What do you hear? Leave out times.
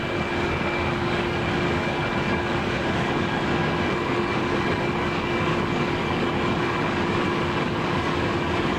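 Steady engine drone and rushing air noise heard from inside a small aircraft's cabin in flight, with a constant hum running through it.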